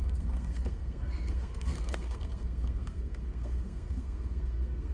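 Steady low drone of a ferry's engines and hull. Over it come a few light paper clicks and rustles as a paperboard snack box is opened.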